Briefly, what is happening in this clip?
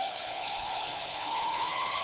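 Home-built gas turbine made from a Holset turbocharger, starting and spooling up with a loud rushing noise.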